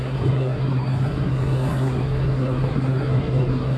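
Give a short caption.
Knife slicing raw turban shell meat on a cutting board, in spells of soft scraping clicks, over a steady low hum.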